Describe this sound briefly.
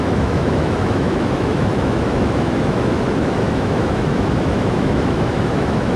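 Creek water rushing in a steady noise, with some wind on the microphone.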